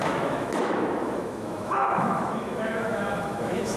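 A single sharp smack about three-quarters of a second in, over a murmur of voices in a large echoing hall.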